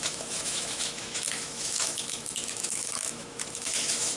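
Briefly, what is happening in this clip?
Paper wrapping around a rolled diamond painting canvas crinkling and rustling as it is handled and turned.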